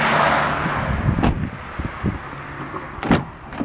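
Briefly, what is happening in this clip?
A car passing on the street.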